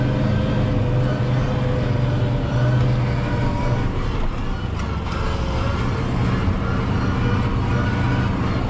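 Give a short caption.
Valtra N 121 tractor engine running steadily under mowing load, heard from inside the cab.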